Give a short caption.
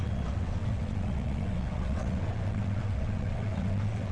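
Miniature zoo train's engine running with a steady low drone as the train moves along, heard from an open passenger car behind it.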